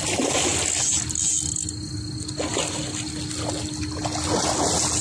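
Water splashing and sloshing in two bouts as a hooked catfish thrashes at the surface while being played to the bank, over a steady chorus of crickets.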